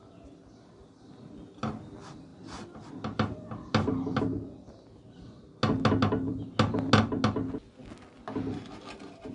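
Fingers pressing and patting rounds of semolina dough flat on a dry griddle: irregular rubbing and scraping against the pan, starting about one and a half seconds in, with a louder run of sharp clicks and knocks from about five and a half to seven and a half seconds in.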